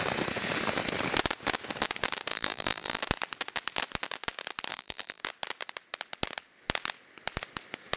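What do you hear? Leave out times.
Two ground fountain fireworks spraying sparks, crackling continuously with rapid pops.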